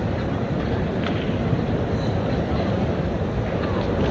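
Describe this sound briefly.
Steady murmur of a stadium tennis crowd.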